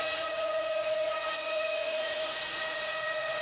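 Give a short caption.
CNC router spindle whining steadily as its bit carves a relief pattern into a wooden board, with a constant hiss of cutting underneath. The whine breaks off briefly several times as the cut changes.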